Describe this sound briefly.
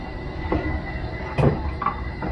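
Metal ladle clinking and scraping against a steel wok as fish sauce is stirred into a chili and sugar sauce, with a steady low rumble underneath.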